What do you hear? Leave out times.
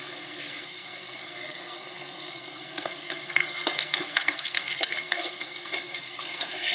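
Steady hiss and hum of a film soundtrack played back on a TV and picked up off its speaker.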